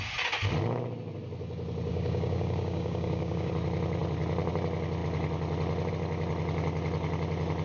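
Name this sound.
car engine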